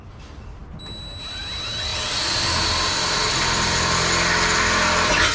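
Cordless drill boring a pilot hole through the truck's engine-bay sheet metal. The motor's whine starts about a second in and climbs in pitch as it speeds up, then the bit cuts loudly and steadily through the metal.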